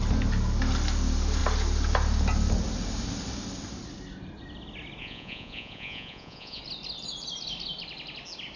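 Lobster shells sizzling as they fry in a steel pot, stirred with a wooden spoon, with a couple of sharp clicks from the spoon, under a low hum that dies away about two and a half seconds in. The frying stops about four and a half seconds in, and birds sing in quick series of high chirps after that.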